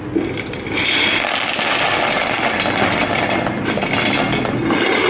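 Dry soya chunks poured into a stainless steel mixing bowl: a dense rattle of many small pieces hitting the metal, starting about a second in and going on for several seconds, with a louder clatter near the end.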